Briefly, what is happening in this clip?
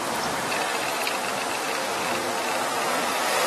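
A person blowing steadily and softly into a tinder bundle around a smouldering friction-fire coal, coaxing the ember toward flame.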